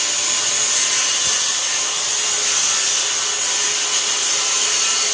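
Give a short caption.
Circular saw cutting through a plywood sheet with a steady whine.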